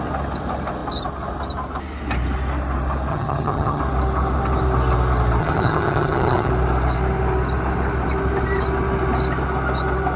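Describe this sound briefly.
Komatsu D31P crawler bulldozer's diesel engine working steadily, with a steady whine and light high ticking over it.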